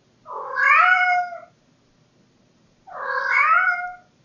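Long-haired pet cat giving two drawn-out pleading meows ("ang-ung"), each a little over a second long, rising in pitch at the start then levelling off. The cat is at a closed sliding door, calling for it to be opened.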